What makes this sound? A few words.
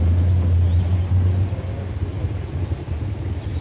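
engine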